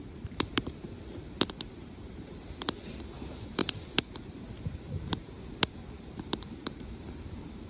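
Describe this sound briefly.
Small wood fire of split kindling and logs crackling.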